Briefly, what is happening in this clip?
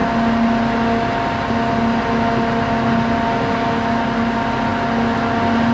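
Corsair ML140 Pro 140 mm PC case fan running at full speed: a steady, faint hum with a few higher constant tones over a hiss of moving air.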